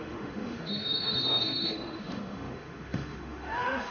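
A referee's whistle is blown once, a steady high blast about a second long, signalling that the free kick may be taken. About two seconds later there is a single sharp thud as the football is kicked, with voices talking in the background.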